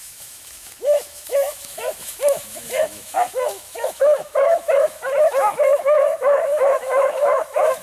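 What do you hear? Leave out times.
Rabbit hounds baying as they run a rabbit's track.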